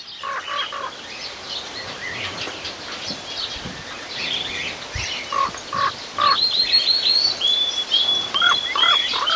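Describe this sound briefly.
Mixed wild birdsong and calls.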